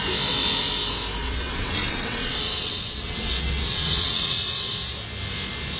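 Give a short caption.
Electric motor spinning an abrasive polishing wheel while metal is pressed against it, a steady rubbing grind. First a small part is held to the wheel.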